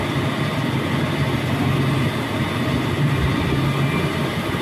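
Steady low rumble of background noise with a faint hum, with no distinct events.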